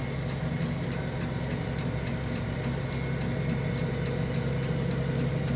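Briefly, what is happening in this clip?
Manitex 50128 boom truck's engine running steadily to power the crane while it lifts a load, heard from inside the crane's cab.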